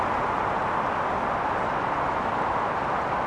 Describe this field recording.
At the entrance to the Neskuchny sad. I recorded what was happening around me. Mostly you can hear the sound of passing cars. The evening of January 27, 2020. The sound was recorded on a voice recorder.